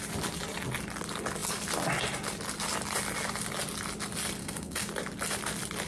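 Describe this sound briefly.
A person chewing a mouthful of crispy fried chicken sandwich close to the microphone: a continuous run of small crackles and clicks.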